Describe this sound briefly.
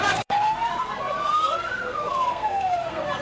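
A siren wailing.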